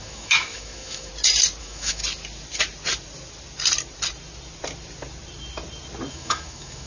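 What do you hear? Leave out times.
Sharp metallic clanks and clinks, about half a dozen irregular hits.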